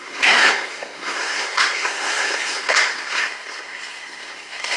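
Handling noises: a sharp knock about half a second in, then a few lighter clicks and faint rubbing as the rim of a glass pie dish is wiped clean.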